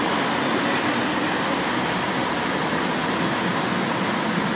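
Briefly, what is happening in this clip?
Street traffic noise on a city boulevard.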